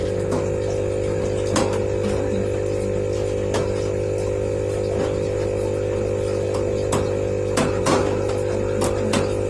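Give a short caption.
Scattered light clicks and knocks from a green wire hamster cage being handled.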